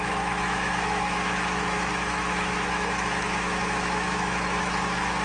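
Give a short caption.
A steady engine hum, like an engine idling, with a few held low tones and no change in level.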